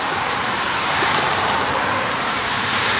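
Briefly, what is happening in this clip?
Road traffic going by.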